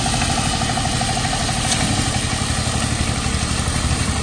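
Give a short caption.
Single-cylinder diesel engine of a 12 hp two-wheel power tiller running steadily under load while its rotary tiller churns the soil.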